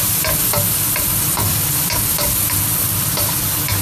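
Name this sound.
frying pan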